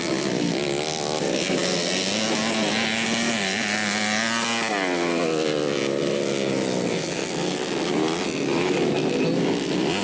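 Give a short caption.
Modified 125cc four-stroke underbone race motorcycles being ridden hard on a dirt motocross track. Several engines overlap, revving up and down in pitch as the riders work the throttle through the course.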